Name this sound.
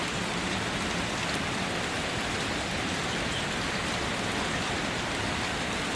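rain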